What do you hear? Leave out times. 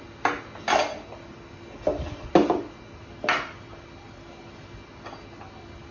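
Plastic cups and a kitchen utensil being handled and set down on a table: a string of separate knocks and clinks, about seven.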